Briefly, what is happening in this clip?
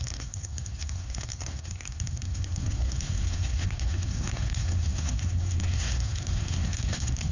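Aluminium foil crinkling and hot embers crackling as metal tongs shift a whole pumpkin roasting in the ashes: many irregular sharp clicks and crinkles over a low steady rumble.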